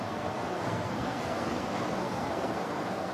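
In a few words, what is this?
ocean surf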